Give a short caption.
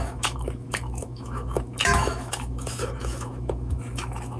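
Close-up chewing and biting of spicy malatang soup.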